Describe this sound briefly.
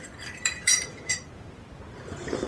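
Metal teaspoon clinking against a ceramic coffee mug while stirring.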